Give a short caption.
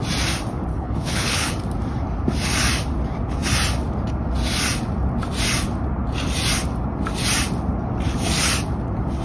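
Hard-bristle push broom sweeping dirt and debris across concrete block paving, one scratchy stroke after another.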